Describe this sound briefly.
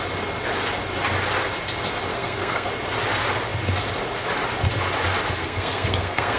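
Dishwasher running mid-cycle: a steady wash of water spraying inside the tub over a low pump hum.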